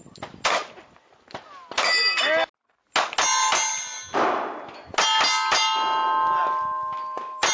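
A string of pistol shots, each hit answered by steel targets clanging and ringing. A quick run of shots a little past halfway leaves a steel plate ringing for about two seconds, and one more shot comes near the end.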